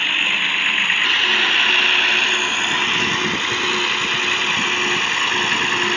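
Farm tractor's diesel engine running steadily as the tractor drives slowly.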